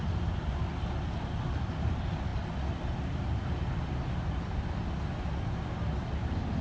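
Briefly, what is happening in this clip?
State Railway of Thailand NKF-class diesel railcar standing at the platform, its engine idling with a steady low rumble.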